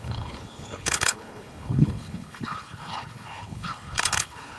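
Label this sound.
birds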